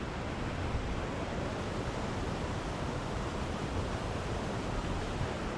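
Steady, loud rush of a waterfall's fast-flowing water.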